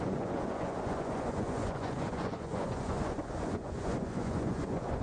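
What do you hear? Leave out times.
Rough storm sea surging and breaking against a sea wall, with strong wind buffeting the microphone in a steady, dense rush.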